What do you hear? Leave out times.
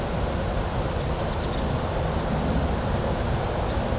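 Steady outdoor wind noise, rumbling low on the microphone, with a few faint high chirps.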